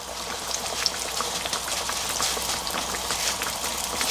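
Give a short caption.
Hot oil sizzling and crackling around pieces of yeast dough deep-frying in a small frying pan, a dense patter of tiny pops.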